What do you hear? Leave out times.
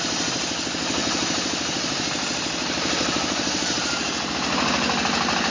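Vertical band sawmill running steadily, its drive and blade making a continuous mechanical drone as a log is fed through the blade.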